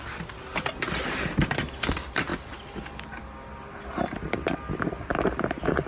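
Scattered knocks and clicks of someone moving about a wooden terrace table: footsteps on the boards and objects being set down and handled. The knocks come thicker in the last two seconds as the phone is picked up and repositioned.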